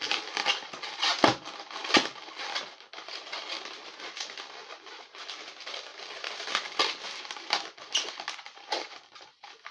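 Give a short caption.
Latex modelling balloons being twisted and squeezed by hand: a dense, crackly run of rubbing and squeaking with sharp clicks.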